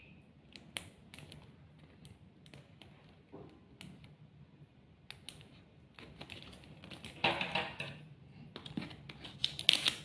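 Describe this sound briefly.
Plastic snack packaging of a chocolate-dip biscuit cup crinkling and rustling as it is handled and unwrapped by hand.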